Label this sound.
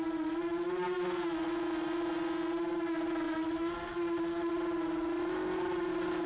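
quadcopter motors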